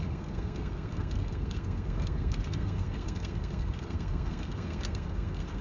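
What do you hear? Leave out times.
Car interior on an icy, wet highway: a steady low rumble of tyres and engine.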